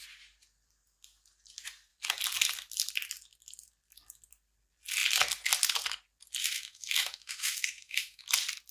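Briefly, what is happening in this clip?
Thick clear slime squeezed out of a plastic piping bag into a dish of clear slime, crackling and squelching in irregular bursts as air pops through it.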